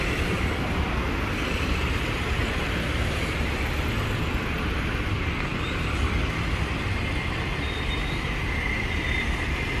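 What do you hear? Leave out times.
London buses and street traffic running steadily.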